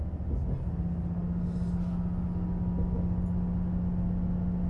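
Diesel railcar's engine running under power as the train pulls away from a station, a steady low drone that settles onto one held tone about a second in.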